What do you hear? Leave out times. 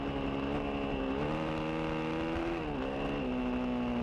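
Honda Tornado motorcycle's single-cylinder four-stroke engine, bored out to 330 cc, under way on a dirt track.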